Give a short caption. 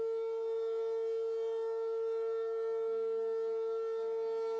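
ACA P-15 rotating electromechanical outdoor warning siren sounding a steady, unwavering tone for a tornado drill. The loudness swells and fades slowly as the turning horn sweeps toward and away from the listener.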